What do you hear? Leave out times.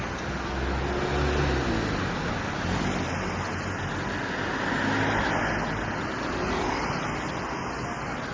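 Street traffic: a steady rush of road noise with vehicle engines running past.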